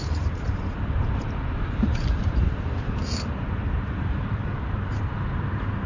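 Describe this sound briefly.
A small bass is swung aboard and unhooked from a lipless crankbait.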